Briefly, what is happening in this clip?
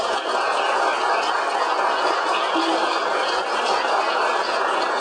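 Audience applauding, starting abruptly and holding steady.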